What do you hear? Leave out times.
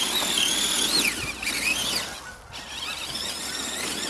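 Radio-controlled truck's electric motor and geartrain whining in repeated bursts of throttle, the high pitch rising and falling as it speeds up and slows down, with short pauses between bursts.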